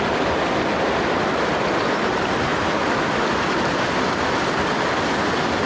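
A mountain creek rushing steadily, an even water noise with no breaks.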